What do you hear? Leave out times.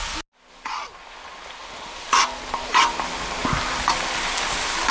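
Food sizzling as it fries in a pan. After a short break the sizzle returns, with a utensil tapping and scraping against the pan about half a dozen times.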